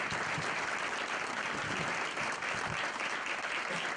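Banquet audience applauding steadily, many people clapping at once.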